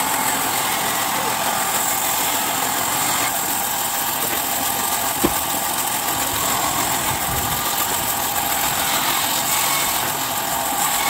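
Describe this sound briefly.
Band saw running steadily while cutting a curved rocking-chair piece out of a wooden board.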